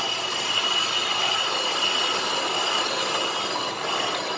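Lathe turning a cast-iron brake disc rotor, the cutting tool on the disc face making a steady high-pitched metal squeal over the machine's running noise.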